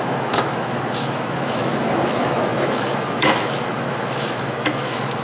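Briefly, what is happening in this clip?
Ratchet wrench clicking in short, irregular bursts as it turns a 7 mm socket to snug up the rear brake caliper bolts.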